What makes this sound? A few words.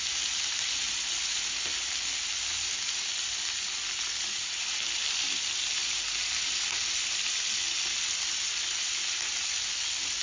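frying pan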